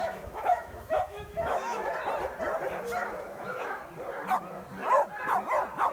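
Small dogs yipping and barking faintly in short, quick calls, several overlapping, with a run of louder yips in the second half.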